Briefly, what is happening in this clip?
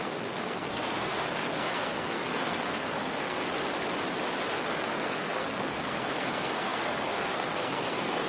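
Steady rushing noise of a helicopter in flight, its engine, rotor and passing air blended into one even hiss with no distinct beat.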